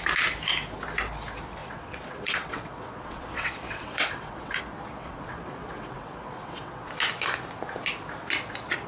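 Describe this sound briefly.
A printed sheet of paper being folded and creased by hand into a paper aeroplane.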